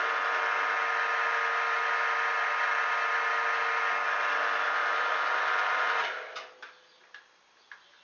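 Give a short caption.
Warco Major GH geared-head milling machine running, spindle turning, a steady machine whine made of many tones.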